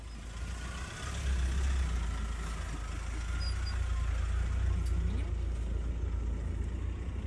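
Vehicle engine idling: a steady low rumble that grows louder about a second in.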